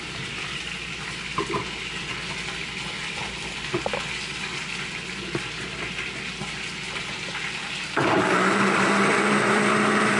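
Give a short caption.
A steady background sizzle of food frying, with a few short knocks as the blender jar is handled.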